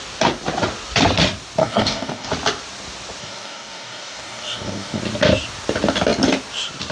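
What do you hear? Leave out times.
Scrap sheet-metal CD/DVD drive casings being handled and knocked together: irregular clanks and rattles.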